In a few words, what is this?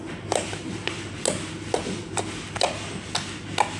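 slime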